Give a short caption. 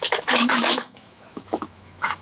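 Small plastic ink pads clattering against one another as a hand rummages through a tub of them.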